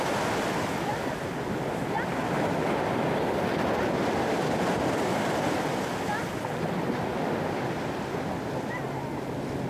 Frankrijk - sea
recorded summer 2009